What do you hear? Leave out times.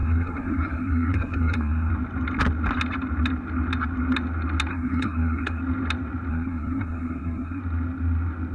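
Steady low rumble and hum picked up by a camera mounted on a moving bicycle, with many short sharp clicks and knocks scattered through it as the bike rolls over the path.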